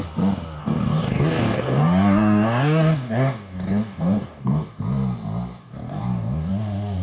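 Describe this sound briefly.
Two-stroke dirt bike engine revving up and down over and over while being ridden, its pitch rising and falling.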